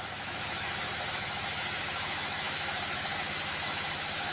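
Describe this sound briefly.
Engine-driven bandsaw sawmill running steadily.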